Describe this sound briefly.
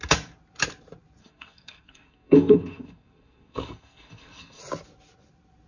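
Sheets of printed paper being handled, flipped and shuffled on a desk: irregular rustling, with a few louder thumps and a couple of sharp taps as the sheets are set down or knocked against the desk.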